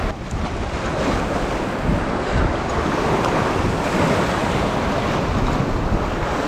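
Ocean waves washing against a rock ledge, with wind noise on the microphone.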